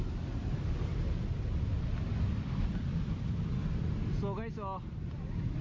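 Loud steady rush of a fast-flowing stream below a waterfall, with rumbling wind noise on the microphone. A person's voice calls out briefly about four and a half seconds in.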